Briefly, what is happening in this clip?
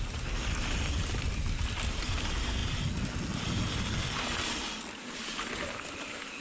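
Wind buffeting an action camera's microphone with a low rumble from a mountain bike riding down a trail.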